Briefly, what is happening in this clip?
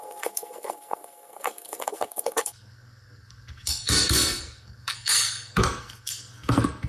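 Metal hand tools clicking and scraping on a side-by-side shotgun's forend.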